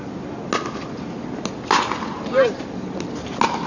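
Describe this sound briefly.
Pickleball paddles striking the plastic ball in a rally.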